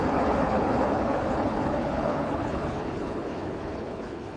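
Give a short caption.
Boeing 747 four-engine jet noise on final approach, gear down: a broad rush that fades steadily away as the airliner recedes toward the runway.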